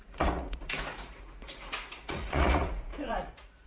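A wooden door slamming shut, a heavy thud about two and a half seconds in and the loudest sound, after a lighter thump about half a second in.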